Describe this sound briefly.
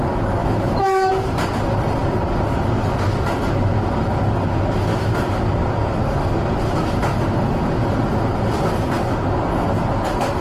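Passenger train running along the line, with a steady rumble and clatter of wheels on the rails.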